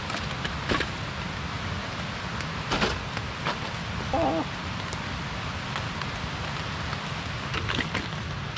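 Steady rain hiss with scattered knocks and clicks of gear being handled, the sharpest about a half and two and a half seconds in.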